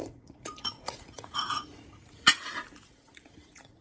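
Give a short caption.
A spoon clinking against a soup bowl now and then, with small eating noises in between.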